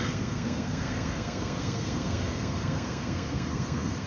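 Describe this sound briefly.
Steady low rumble of roadside motorbike and car traffic.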